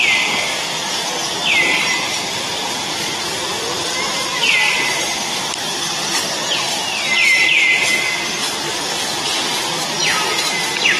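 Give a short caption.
Forest ambience: a steady high insect hiss.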